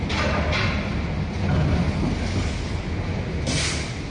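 A flat LED panel light being handled on a workbench: short scraping and rustling noises as it is shifted, with one sharp knock about one and a half seconds in, over a steady background hum.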